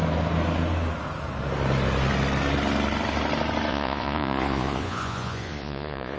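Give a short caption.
Heavy diesel dump trucks running and pulling through street traffic.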